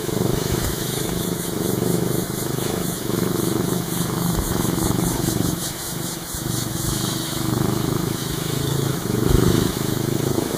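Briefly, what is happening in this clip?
A tabby house cat purring steadily while being stroked.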